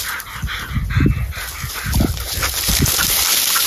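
Springer spaniel panting close to the microphone, with rustling of dry tall grass.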